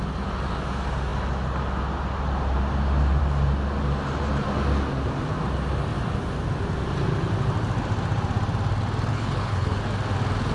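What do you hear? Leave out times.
Motorcycle engine running, heard from the rider's seat, amid city traffic and road noise.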